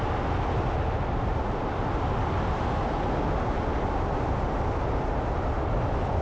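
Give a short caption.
A car driving along a paved road, its engine and tyres making a steady noise that holds even throughout.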